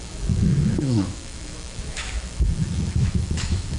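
Low, indistinct talk close to the microphone, with a single thump a little over halfway through.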